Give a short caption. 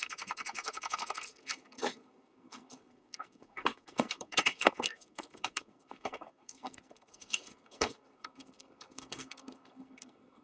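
Hand tools and metal parts clicking and knocking while the fittings of the power steering lines on a steering rack are undone.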